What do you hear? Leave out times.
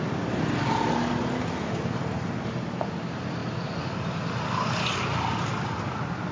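Road traffic noise: a steady wash of passing cars, with a few faint clicks.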